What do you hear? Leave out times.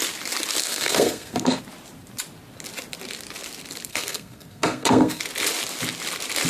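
Clear plastic wrapping bag crinkling and crackling as it is handled and cut open with scissors.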